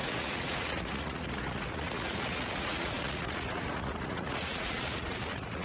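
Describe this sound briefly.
Heavy trucks driving past close by, one after another: loud, steady engine and road noise with no distinct tones.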